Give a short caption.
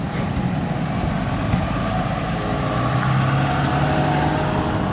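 Freight cars of a passing mixed freight train rolling by: a steady rumble of steel wheels on the rails.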